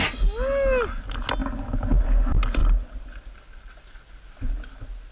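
Low rumble and knocks from a handlebar-mounted camera on a mountain bike on a rough dirt trail, loudest in the first few seconds and then dropping off. Near the start comes a brief tone that rises and falls, and a sharp click follows about one and a half seconds in.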